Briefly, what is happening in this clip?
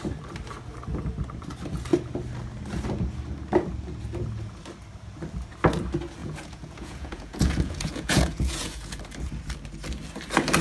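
A cardboard toy box being opened by hand: irregular knocks, thumps and scrapes of cardboard as flaps are pulled and the box is shifted on a desk.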